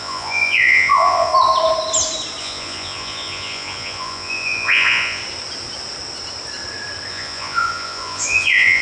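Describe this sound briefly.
Tropical forest ambience.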